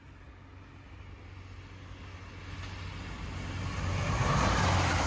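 TransPennine Express train approaching and passing the platform at speed, its rumble and wheel-on-rail noise swelling steadily and loudest as it goes by near the end.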